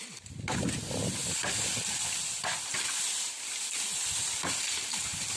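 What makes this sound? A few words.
machete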